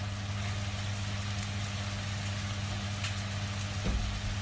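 Chicken sisig sizzling in a frying pan over a steady low hum, with a knock about four seconds in.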